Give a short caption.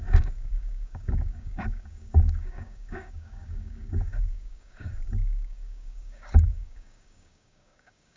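Rotax Max 125cc two-stroke kart engine running with the kart standing still.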